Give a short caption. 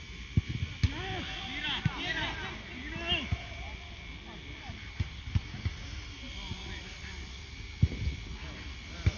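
Footballs being kicked on a grass pitch, frequent short sharp thuds scattered irregularly, with players' voices calling out across the field.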